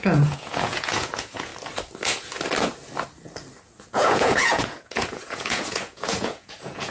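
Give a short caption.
Plastic zip-top bag crinkling and rustling as it is handled and opened, in irregular bursts.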